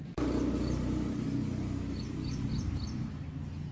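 An engine running steadily, its hum coming in abruptly just after the start, with a few bird chirps over it.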